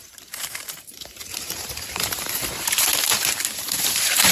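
Dry fallen leaves crackling and rustling as a person moves through leaf litter and pushes plants aside. It is faint at first, with sharp, irregular crackles from about two and a half seconds in.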